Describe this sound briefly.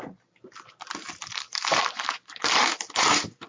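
Foil trading-card pack wrapper being torn open and crinkled by hand, in several short ripping and rustling bursts.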